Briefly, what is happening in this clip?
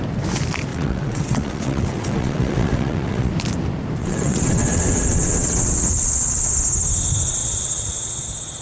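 Insects chirring in a summer meadow.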